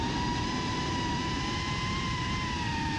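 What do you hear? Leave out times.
GEPRC FPV quadcopter's electric motors and propellers whining, heard from the GoPro on board. The pitch wavers gently up and down as the throttle changes, over a low rushing noise.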